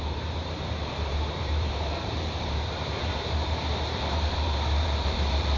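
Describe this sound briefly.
Berlin U-Bahn IK20 train approaching through the tunnel and running into the underground station as a steady, loud rumble with a deep low drone.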